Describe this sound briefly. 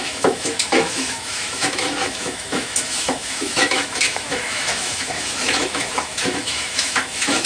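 Long thin wooden rolling pin rolling out flatbread dough on a round wooden board, with irregular light knocks and clicks of the pin against the board.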